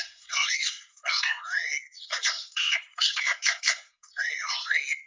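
Rose-ringed parakeet calling: a run of high, squeaky chirps and whistles that sweep up and down in pitch, in quick bursts with short gaps between them.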